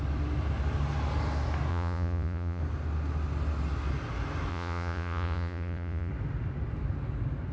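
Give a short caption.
Car engine hum and tyre-on-road rumble heard from inside the cabin while driving in city traffic.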